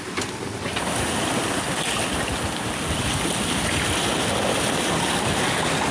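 Wind rushing over the microphone and breaking waves washing past the hull of a small IF-boat (International Folkboat) sailing in a rough sea: a steady, dense rush that grows louder about a second in.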